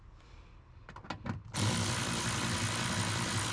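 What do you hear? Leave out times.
Cordless power tool driving bolts, its motor running at a steady pitch in two bursts.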